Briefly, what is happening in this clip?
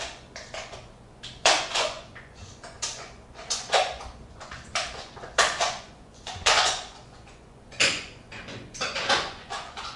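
Scissors cutting through a thin plastic mineral-water bottle.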